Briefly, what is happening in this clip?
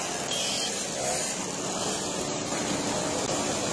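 A stream of small two-stroke mopeds riding past one after another, their engines buzzing together in a steady, loud mix.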